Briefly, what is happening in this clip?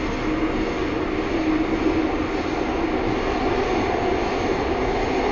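Seoul Subway Line 9 train running, heard inside the carriage: a steady rumble and hiss with a faint whine.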